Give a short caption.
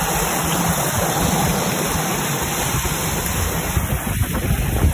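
Water rushing along the hull and churning in the wake of a CODE 10 daysailer moving fast under sail, with steady wind noise rumbling on the microphone.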